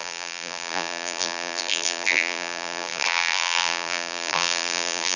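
Handling of a plastic oil jug while oil is poured into a test machine's sample cup: faint drips and small clicks, then a sharp plastic knock about two and a half seconds in with a short rustle as the jug is set down, and a few light clicks near the end.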